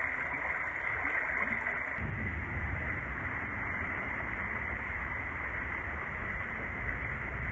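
Creek water running over stones: a steady rushing hiss, with a low rumble joining about one and a half seconds in.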